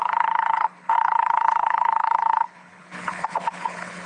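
Telephone ringing, a buzzing ring heard twice, a short ring then a longer one, followed by a few clicks near the end as the line is picked up.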